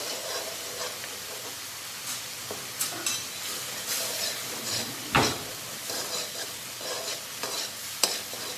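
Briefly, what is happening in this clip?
Onion, tomato and ginger masala paste sizzling as it fries in mustard oil in a metal pan. A metal spoon stirs and scrapes it.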